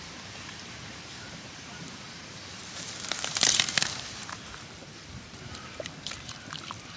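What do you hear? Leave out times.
Hands tearing and rustling grass and weed stems.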